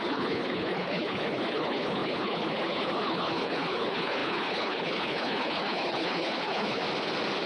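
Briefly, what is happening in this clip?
Shallow, rocky river rushing over stones and small rapids: a steady, even sound of running water.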